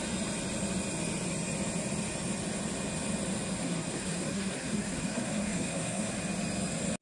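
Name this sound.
jet aircraft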